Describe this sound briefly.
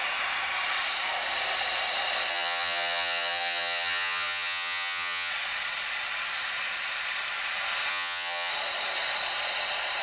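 Steam hissing steadily from the narrow-gauge ALCO-built 2-6-2T steam locomotive Mountaineer, a continuous high hiss.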